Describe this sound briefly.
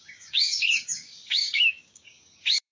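Long-tailed shrike (cendet) singing.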